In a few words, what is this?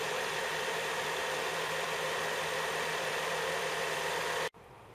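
car engine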